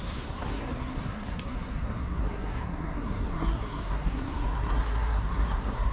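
Trout sizzling on a wire grill basket over hot charcoal, a steady hiss, with wind rumbling on the microphone and a few faint clicks of the metal basket.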